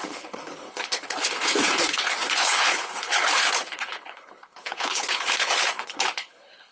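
Clear plastic packaging crinkling and rustling as a bagged item is handled, in two spells with a short lull about four seconds in.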